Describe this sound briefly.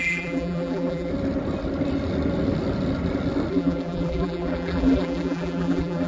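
Steady hum of a vehicle's motor with road noise, heard while riding along a road.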